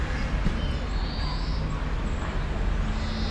Alameda da Encarnação, Lisboa, Portugal - Garden Sounds - Garden Sounds
Small garden near a church in Encanrnação, Lisbon. People, birds and traffic. Recorded with a pair of matched primos 172 into a mixpre6.